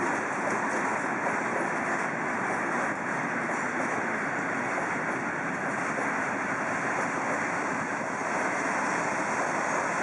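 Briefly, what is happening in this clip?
Loaded coal hopper wagons of a long freight train rolling past, a steady loud noise of steel wheels running on the rails.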